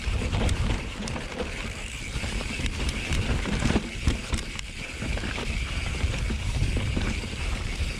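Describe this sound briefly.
Capra mountain bike descending a bone-dry dirt singletrack: a steady low rumble of wind buffeting the camera microphone, with tyre noise and scattered knocks and rattles from the bike over roots and stones.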